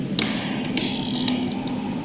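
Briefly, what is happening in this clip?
A few separate clicks and scrapes of equipment being handled, over a steady low hum.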